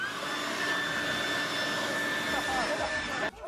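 Leaf blower running, its air stream aimed at a person's face: a steady rush of air with a high whine over it. It cuts off about three and a half seconds in and starts again just after.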